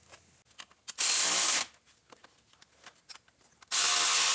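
Impact wrench running in the alternator mounting bolts: two runs, a short one about a second in and a longer one starting near the end, with a few light clicks between them.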